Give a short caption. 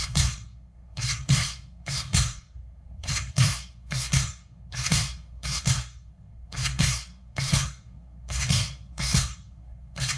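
Two 24-volt pneumatic solenoid valves being switched on and off by hand, sending compressed air to a pneumatic actuator that opens and closes the main valve.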